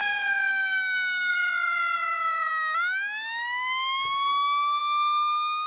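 Emergency vehicle siren wailing: the pitch slides slowly down for about three seconds, jumps back and rises smoothly, then starts to fall again near the end.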